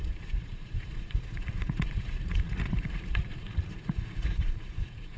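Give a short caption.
Trek Fuel EX full-suspension mountain bike riding fast over a dirt trail: a steady rough rumble of tyres and wind buffeting the camera microphone.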